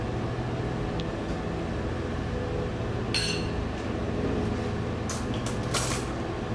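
Kitchen food-prep clatter: a short scrape about three seconds in and a few sharp clinks of dishes or utensils a couple of seconds later, over a steady low hum.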